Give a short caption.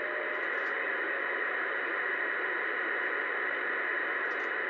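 Steady static hiss from a Uniden Bearcat 980SSB CB radio's speaker on AM, with the squelch open and no station talking.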